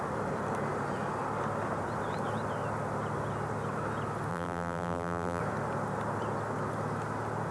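Steady low hum and rumble, with a sharp click right at the start and a few faint bird chirps in the middle.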